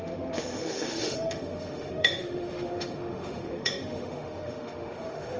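Metal fork and spoon clinking against a ceramic bowl of chicken noodles: a few sharp ringing clinks, the loudest a little past two seconds in and another near four seconds. Near the start, a short slurp of noodles.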